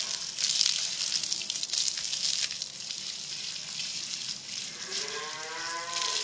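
Water from a garden hose spraying and splashing onto a horse's coat, a steady hiss. About five and a half seconds in, a long call rises and then falls in pitch for a little over a second.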